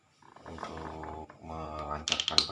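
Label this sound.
voice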